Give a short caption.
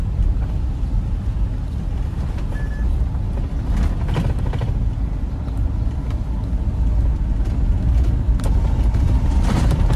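Steady low rumble of a vehicle in motion.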